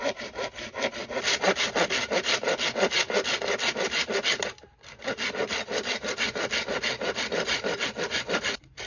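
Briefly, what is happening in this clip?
Hand saw cutting through bamboo in quick back-and-forth strokes.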